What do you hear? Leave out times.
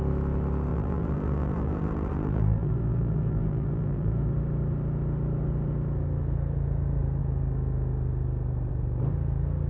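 Harley-Davidson Low Rider S's Milwaukee-Eight 117 V-twin running under way, its note falling slowly as the bike slows.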